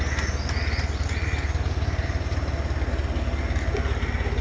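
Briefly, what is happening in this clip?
Steady low hum with faint, repeated bird chirps.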